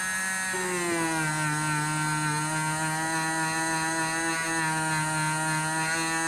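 Dremel rotary tool's motor whining steadily as a wool felt buffing wheel spins against brass, buffing dry without compound. Its pitch drops a little about half a second in, then holds steady.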